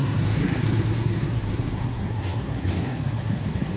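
Street traffic: a motorcycle engine running as it passes close by, over a steady low rumble of vehicles. Two short hisses about half a second apart come near the middle.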